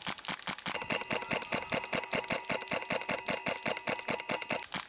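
Polarstar HPA-powered airsoft rifle firing on full auto, a rapid even string of about nine shots a second that never breaks. From about a second in until near the end, a steady ringing hum sits under the shots.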